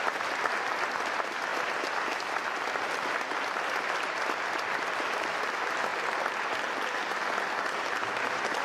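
Audience applauding in a concert hall: a dense, steady clatter of many hands clapping that starts to die away at the very end.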